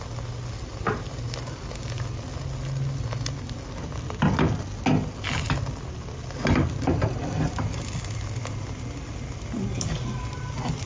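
Beaten egg frying as a flat omelette in a nonstick pan: a faint sizzle over a low steady hum, with a few sharp knocks about four to seven seconds in.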